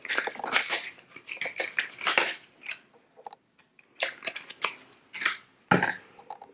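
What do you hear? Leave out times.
Plastic wrapping crinkling and rustling in the hands in a run of short, irregular bursts, as it is pulled off a green rubber dog toothbrush stick.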